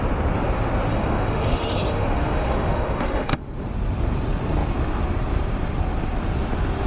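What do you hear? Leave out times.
Loud, steady wind and road noise of a KTM 390 Adventure motorcycle under way, with its single-cylinder engine running underneath.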